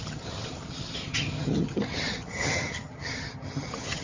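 Pug puppy sniffing, a few short sniffs and snorts around the middle, with a low thump among them.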